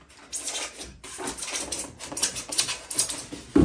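Packing material rustling and crinkling in a run of handling noises as parts are pulled out of a sewing machine's box, with one dull thump near the end.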